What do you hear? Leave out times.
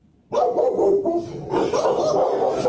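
Dogs in shelter kennels barking loudly and almost without pause.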